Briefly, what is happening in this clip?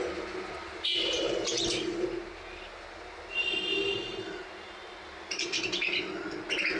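Budgerigars chirping and chattering in short bursts.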